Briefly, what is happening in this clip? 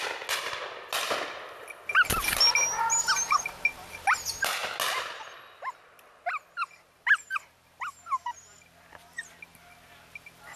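English cocker spaniel whining and yipping in many short, high calls, among repeated bursts of noise.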